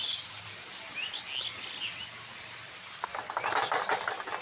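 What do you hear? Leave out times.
Potato sticks frying in hot oil in a pan, with a faint steady sizzle, while birds chirp repeatedly around the outdoor stove.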